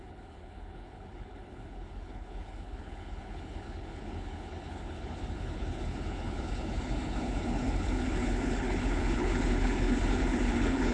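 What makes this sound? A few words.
train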